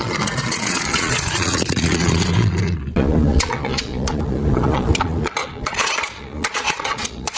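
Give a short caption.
A few light clicks.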